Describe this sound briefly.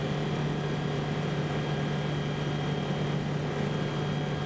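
Rotax 912 flat-four engine and propeller of a BushCaddy R-80 ultralight floatplane running steadily in level flight, heard inside the cockpit as an even hum at a constant pitch.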